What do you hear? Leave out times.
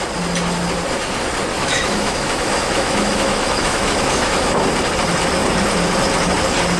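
Steam engine driving a sawmill.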